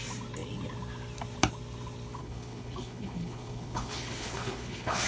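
Aquarium air pump running with a steady hum, with many small pops and trickles of bubbling water in the tank. A sharp click about one and a half seconds in, and a short rush of hiss near the end.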